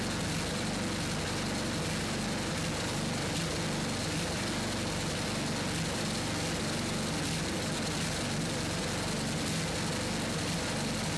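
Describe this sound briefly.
An 8hp Briggs & Stratton single-cylinder engine on a 1979 Toro 826 snowblower, running steadily at an even speed.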